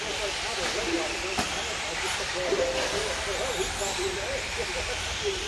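1/10-scale short course RC trucks racing on an indoor dirt track: a steady hiss of motors and tyres, with faint indistinct voices underneath and a single sharp knock about a second in.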